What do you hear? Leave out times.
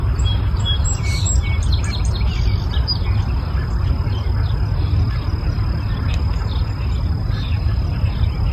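Rural outdoor ambience: a steady low rumble of wind on the microphone, with scattered short bird chirps and a thin, steady high-pitched tone throughout.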